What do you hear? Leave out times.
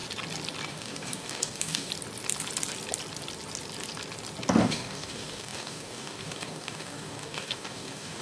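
Pork belly slices sizzling and crackling steadily on a round grill pan.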